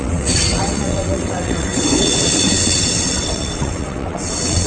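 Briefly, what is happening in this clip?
Chennai EMU suburban electric train running along the track, heard from an open doorway of the coach.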